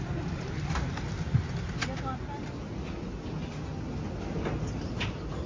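Airliner cabin during deboarding: a steady low rumble with murmured passenger voices and scattered clicks and knocks of luggage handling, the loudest a single thump about one and a half seconds in.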